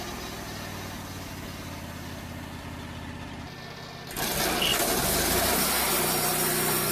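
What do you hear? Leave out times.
Wood-Mizer LX150 portable bandsaw mill running steadily, its engine and band blade sawing crosscut slices off a softwood log.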